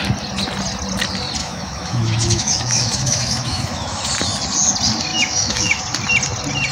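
Small birds chirping: scattered high calls, and in the second half a run of about six short, evenly spaced chirps, over a faint low steady hum.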